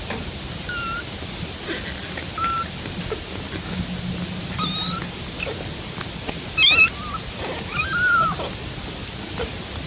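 Young kittens mewing: about five short, thin, high-pitched mews, the loudest about seven seconds in, followed by a longer mew that rises and falls.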